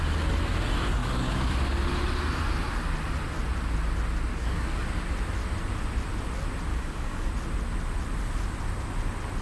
cologne, stadtgarten, soundmap Eingang Tor - cologne, stadtgarten, soundmap - eingang tor
stereofeldaufnahmen im september 07 mittags
project: klang raum garten/ sound in public spaces - in & outdoor nearfield recordings
stadtgarten park, eingang tor, 22 April 2008, 13:00